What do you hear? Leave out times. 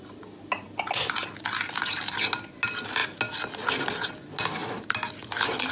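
A spoon stirring a thick yogurt and spice marinade in a ceramic bowl.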